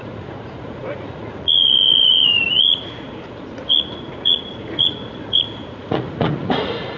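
Drum major's whistle: one long blast that dips slightly in pitch, then four short, evenly spaced blasts counting the marching band in. Sharp drum hits from the drum line follow near the end.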